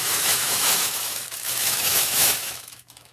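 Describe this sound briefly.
A bag rustling and crinkling as empty packaging is rummaged through.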